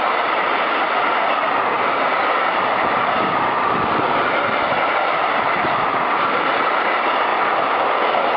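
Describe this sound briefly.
SNCF BB 26000 'Sybic' electric locomotive and a long train of tank wagons passing: the rolling noise swells as the train approaches.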